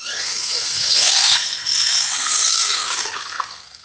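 Small electric RC car (WLtoys 12428) driving over concrete paving blocks: a motor whine under the hiss of its tyres, building over the first second or so and fading out near the end.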